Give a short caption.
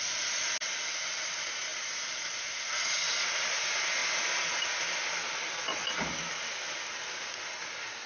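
Marinated chicken breast pieces sizzling as they are laid into a hot, dry non-stick pan. The sizzle swells each time a piece goes in and eases between.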